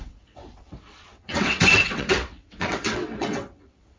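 Off-camera rummaging: a few faint clicks, then two bursts of knocks, clatter and rustling, loudest about two seconds in, as perfume bottles and their packaging are gathered up.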